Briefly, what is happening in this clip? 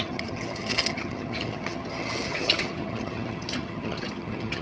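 Close-miked eating sounds of two people: biting and chewing braised pork and lettuce wraps, with scattered small clicks and crackles over a steady low hum.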